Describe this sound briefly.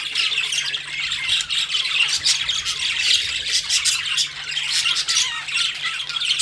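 Cockatiel chattering and squawking without a break, a dense stream of short harsh calls.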